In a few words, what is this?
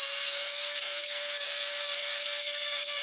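angle grinder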